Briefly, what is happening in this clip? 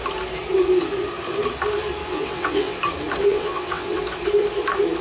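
A wooden muddler stirring lime, sugar and cachaça in a glass, with no ice, knocking and scraping against the glass in irregular light clicks.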